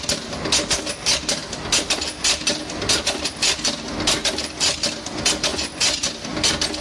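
Automatic blind rivet making machine (a cold-heading machine) running: a regular metallic clicking, about two to three sharp clicks a second, over a steady machine hum, as finished rivets clink into its collection tray.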